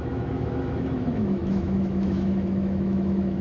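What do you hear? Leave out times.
Scania K230UB bus's diesel engine and ZF automatic gearbox heard from inside the cabin while the bus gathers speed.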